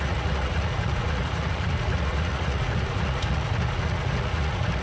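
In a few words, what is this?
car engine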